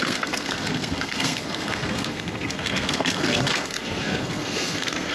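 Rocky Mountain Instinct A10 full-suspension mountain bike ridden over rough trail: tyres crunching over dirt and rocks, with many quick knocks and rattles from the bike over the bumps.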